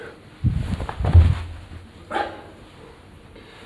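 A person jumping in place on a rug over a tiled floor: a low thump, then a heavy landing thud about one and a half seconds in, followed by a short, brief sound about a second later.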